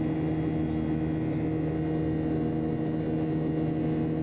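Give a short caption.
Steady jet engine drone of a Boeing 737's turbofans during the climb after takeoff, heard inside the passenger cabin. A constant rush of air and engine noise carries several steady humming tones and does not change.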